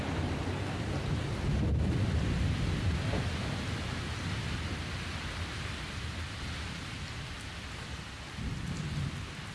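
Steady rain with low rolls of thunder, the loudest about one and a half seconds in and smaller ones near the end.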